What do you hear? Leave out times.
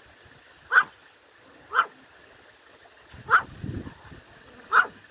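Pomeranian yapping.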